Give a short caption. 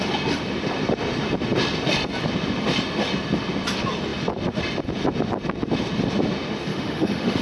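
Passenger coach wheels running over the rails, heard from an open doorway of the moving train.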